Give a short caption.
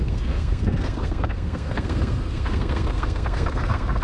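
Mountain bike descending a rough, rocky downhill track at speed: wind buffets the microphone, and tyres, chain and frame rattle and knock continuously over rocks and roots.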